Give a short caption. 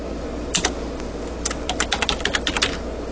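Typing on a computer keyboard.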